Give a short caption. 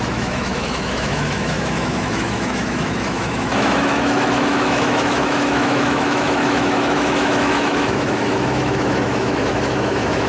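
Fendt Vario 926 tractor's six-cylinder diesel working hard as it pushes and levels chopped corn silage on the clamp, a steady, heavy engine drone.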